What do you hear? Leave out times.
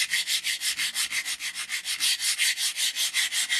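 Abrasive paper rubbed by hand over the steel blade of a straight razor in quick, even back-and-forth strokes.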